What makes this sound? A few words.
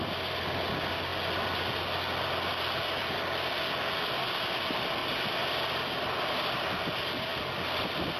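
bulldozer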